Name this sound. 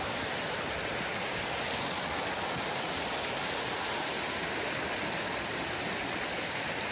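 stream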